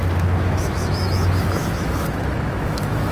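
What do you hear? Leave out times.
A cat crunching dry kibble.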